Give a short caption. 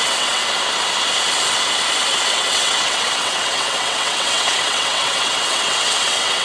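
Steady mechanical whine and hiss of machinery running continuously.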